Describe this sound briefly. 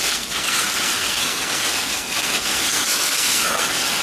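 Plastic grocery-bag strips rustling and crinkling as they are pulled and fed by hand through a woven plastic-bag mat.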